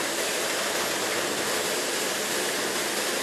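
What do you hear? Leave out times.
Four-post hydraulic shaker rig working a pickup truck: a heavy, noisy rumble with a steady hum.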